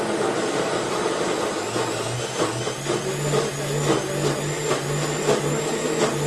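Electric mixer grinder running, dry-grinding soaked chana dal with green chillies, ginger, curry leaves and garlic into a coarse paste without water. The steady motor whine steps up a little in pitch about two seconds in, and from then on rapid clicks rattle in the steel jar.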